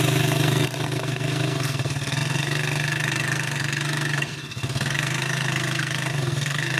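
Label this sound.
ATV engine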